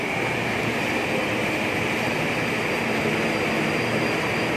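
Deep-frying in a large iron kadai of hot oil: a loud, steady sizzle of batter-coated pieces in the bubbling oil as they are stirred with a slotted ladle, over a low, steady roar.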